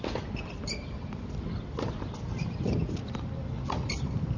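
Tennis rally: a ball struck by rackets about every two seconds, three sharp hits in all, with short squeaks of sneakers on the court between the shots.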